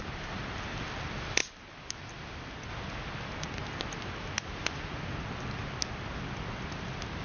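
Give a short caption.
Wood campfire burning: a steady hiss with frequent sharp pops and crackles from the burning logs.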